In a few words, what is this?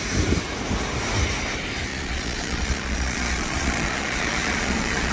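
steam locomotive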